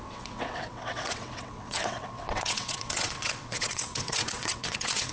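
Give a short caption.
Parchment paper and a plastic bag crinkling and rustling as hands handle them.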